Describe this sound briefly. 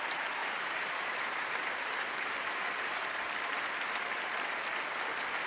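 Large audience applauding steadily during a curtain call, a dense even clapping that holds at one level throughout.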